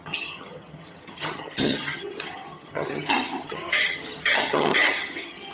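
Forks and knives clinking and scraping against plates, an irregular scatter of short sharp clicks.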